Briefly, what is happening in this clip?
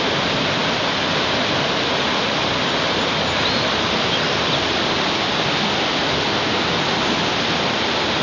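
Steady rushing of a shallow stream running fast over rocks in a riffle.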